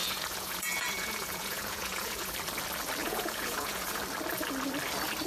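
Fish and vegetable curry simmering and bubbling in an iron wok over a wood fire; the curry is cooked. Two sharp clicks come about a second in.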